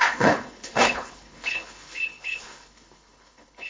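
Thermomix being set up: a clatter of the lid and measuring cup going on, then a few short, high, single-pitch beeps from the control panel as the time and temperature are set.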